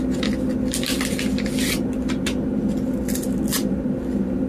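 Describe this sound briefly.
Paper tea bag wrappers being peeled and torn open by hand.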